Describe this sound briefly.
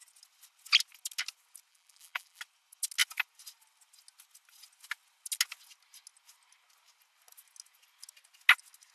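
Scattered light metallic clinks and taps of stainless steel exhaust tube bends being handled and shifted into position by hand.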